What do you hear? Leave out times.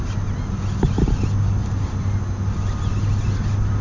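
A hooked speckled trout being reeled in on a baitcasting rod from a small boat.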